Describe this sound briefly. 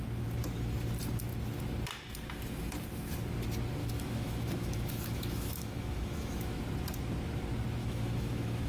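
Scattered metallic clicks and clinks of hands and tools working under the hood as a serpentine belt is seated on its pulleys, over a steady low hum.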